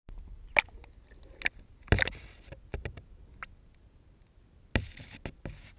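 Water sloshing with sharp clicks and knocks, heard muffled from inside a waterproof camera housing under water. It starts after a short silence, with the loudest splashy knocks about two seconds in and again around four and a half seconds in.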